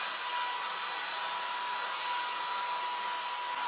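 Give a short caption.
Greenote GSC50 cordless stick vacuum cleaner running as a handheld, a steady high motor whine over a rush of suction air.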